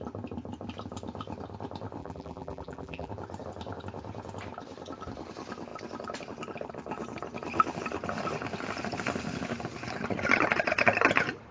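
Water in a glass bong bubbling steadily as smoke is drawn through it on a long inhale. The bubbling gets louder and brighter over the last second or so as the pull finishes, then stops suddenly.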